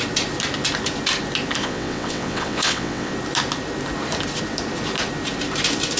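Irregular small clicks and crackles of paper handling as adhesive dots are peeled from their backing paper and pressed onto a cardstock circle, with a quicker run of clicks near the end.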